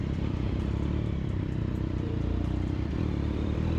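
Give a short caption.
Triumph Daytona 675's inline three-cylinder engine running steadily at low revs as the motorcycle rolls slowly.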